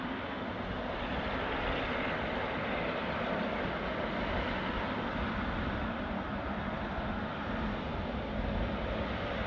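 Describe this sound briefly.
The twin GE90 turbofan engines of a Boeing 777-300ER airliner running as it rolls slowly on the ground.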